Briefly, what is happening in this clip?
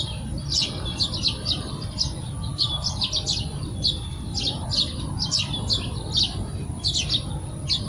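Many small birds chirping in quick, short, high notes, scattered and overlapping throughout, over a steady high-pitched insect drone and a low background rumble.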